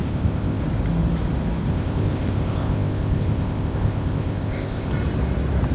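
Steady low rumble of ferry engines with a noisy wash of churning harbour water over it.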